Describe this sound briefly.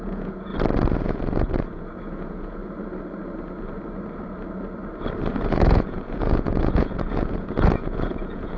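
Scooter engine running at steady cruising speed, a constant drone.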